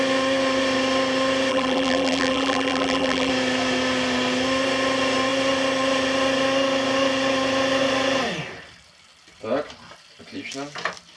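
Small cup-style personal blender motor running steadily under load while puréeing cooked butternut squash, then winding down with a falling pitch when released about eight seconds in. A few short knocks follow as the cup is handled.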